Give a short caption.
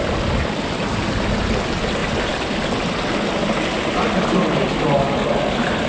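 Feet wading through shallow river water in an enclosed concrete culvert: a steady, uneven sloshing of water.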